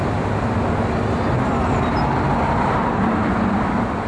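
Steady rumbling noise of road traffic, swelling around the middle and easing near the end.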